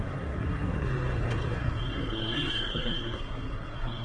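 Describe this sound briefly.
Bajaj Pulsar NS200's single-cylinder engine running steadily on the move, with wind and road rush.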